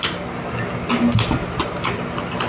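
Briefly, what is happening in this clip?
Close-up chewing of crispy cooked lizardfish head.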